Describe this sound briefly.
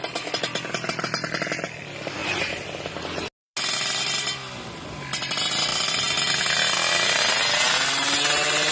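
Kawasaki Ninja two-stroke motorcycle engine running and revving hard, its pitch climbing and dropping in quick repeated rises.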